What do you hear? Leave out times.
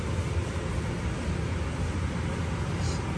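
Gas furnace running: a steady low rumble from the burners firing and the inducer fan.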